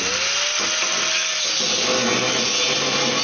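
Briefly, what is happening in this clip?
Cutoff wheel grinding through a 1-5/8 in chromoly roll-cage tube, with a steady loud cutting noise over the motor's whine.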